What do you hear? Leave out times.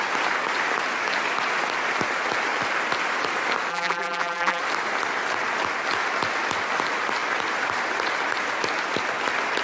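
Large audience applauding in a standing ovation. The clapping starts at full strength at once and eases slightly.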